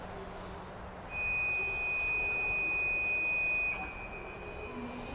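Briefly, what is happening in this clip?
A steady hiss with a low hum.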